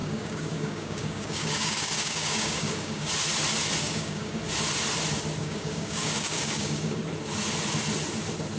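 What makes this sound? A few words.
engine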